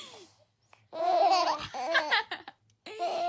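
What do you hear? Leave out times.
Babies laughing in short, high-pitched bursts of giggles and squeals, with brief pauses between them.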